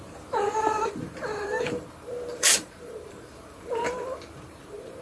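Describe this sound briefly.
Oriental cat meowing repeatedly: several short calls.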